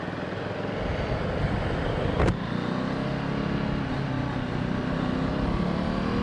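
KTM RC390 single-cylinder motorcycle engine running on the road under throttle, its note getting a little louder and steadier about half a second in, with wind rushing over the helmet microphone. A single short, sharp click about two seconds in.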